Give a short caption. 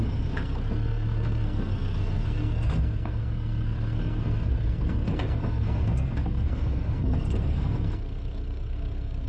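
A heavy engine running steadily.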